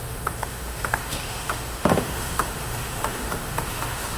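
Table tennis ball clicking sharply off paddles and the table in an irregular series of ticks, with one louder, duller knock about two seconds in.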